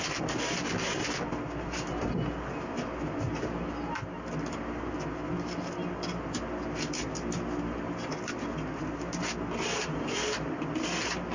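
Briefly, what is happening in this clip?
Scattered clicks, knocks and clatter of plastic and metal TV parts being handled as an LCD television is taken apart: back cover, screws and circuit boards coming off the metal chassis. A steady low hum runs underneath.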